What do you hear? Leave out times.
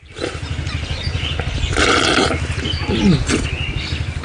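Men slurping and smacking on thick sweet yogurt scooped by hand from clay pots.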